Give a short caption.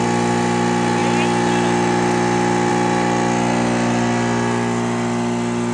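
Pulverizer grinding mill running steadily while grain is poured into its hopper.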